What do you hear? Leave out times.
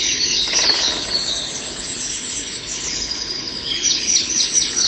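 Songbirds chirping and trilling together, many quick falling chirps.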